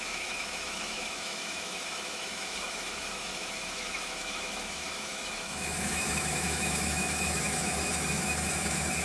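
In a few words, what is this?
bandsaw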